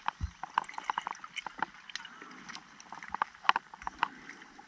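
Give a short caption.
Underwater reef ambience picked up through a diver's camera: irregular clicks and crackles throughout.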